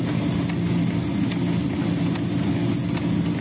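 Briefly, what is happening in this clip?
Diesel locomotive engine running steadily under power, heard close from the front of the locomotive, over the even rumble and hiss of the train moving along the track past a freight train on the next line.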